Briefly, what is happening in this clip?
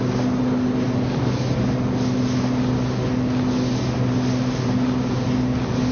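A steady low drone of several held tones over a noisy hiss, unchanged throughout.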